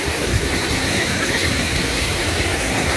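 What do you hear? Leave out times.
Steady rushing of water, an even noise that holds level throughout.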